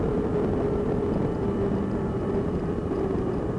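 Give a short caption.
Electric mountain bike's motor running at about quarter power while the rider pedals, a steady whine over a heavy, even rumble.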